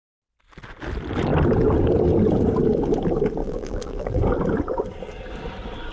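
Water rushing and gurgling, starting about half a second in, loudest soon after, then easing off.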